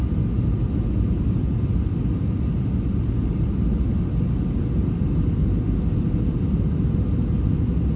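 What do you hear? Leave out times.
Steady low rumble of an Airbus A321 airliner in flight on approach, heard as cabin noise, with a faint steady tone running through it.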